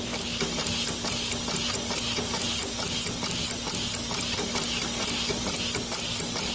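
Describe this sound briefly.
Homemade pneumatic ram engine running on compressed air: an even rhythm of metallic knocks from the valve slappers, with air hissing out at each stroke. A steady low hum runs underneath.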